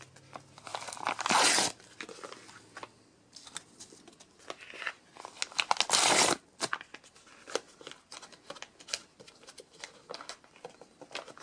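Plastic pouch of Big League Chew bubble gum being torn open, with two loud ripping tears, one about one and a half seconds in and another about five and a half seconds in. Crinkling and rustling of the packet comes between and after them.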